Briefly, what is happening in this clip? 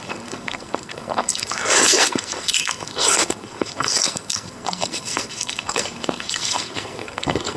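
Close-miked eating of braised pig's trotters.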